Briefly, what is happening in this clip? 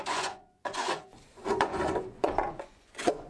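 Drill cutting into steel, heard in several short edited clips with abrupt cuts between them.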